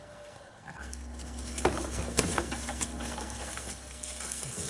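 Water spraying from a garden hose onto a sheep's wool, a steady hiss that starts about a second in, with a sheep bleating briefly about two seconds in.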